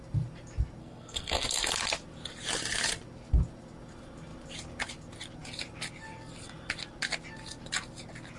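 A deck of oracle cards shuffled by hand. There is a quick flurry of cards flicking together about one and a half seconds in, a few dull thumps, then scattered light clicks as the cards are handled.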